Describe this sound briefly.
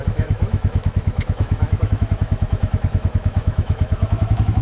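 Royal Enfield Meteor 350's single-cylinder engine running at low speed under a rider and pillion, with a steady, even beat of engine pulses.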